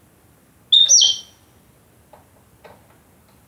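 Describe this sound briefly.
African grey parrot giving two short calls.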